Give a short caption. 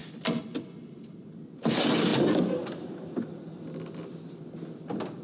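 A wooden confessional door being handled and opened: two sharp clicks.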